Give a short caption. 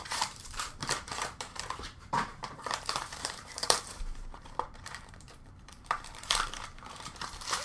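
Plastic wrapping crinkling and tearing in irregular crackles as a trading-card box and its plastic-wrapped packs are unpacked by hand.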